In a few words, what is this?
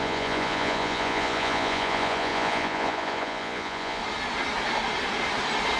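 train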